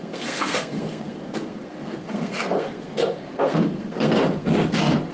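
Irregular knocks and scrapes of things being handled: a few soft ones, then a louder cluster about three and a half to four and a half seconds in. There is no steady motor sound.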